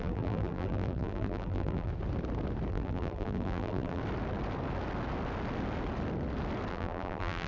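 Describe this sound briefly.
Freefall wind rushing over a skydiver's camera microphone.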